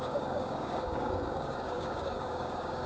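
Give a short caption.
Small motorcycle's engine running steadily at low speed as it rides along a street.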